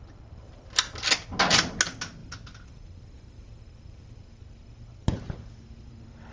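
The bolt of a Ruger Precision Rifle being worked: a quick run of sharp metallic clicks with a short sliding rattle, then a single sharp knock about five seconds in.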